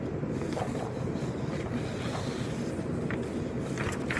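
Light rustling of a sheet of paper being slid and lifted on a wooden tabletop, over a steady background hiss; the clearest rustle comes near the end.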